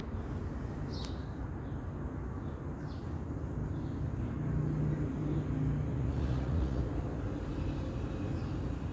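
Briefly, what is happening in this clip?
Street ambience.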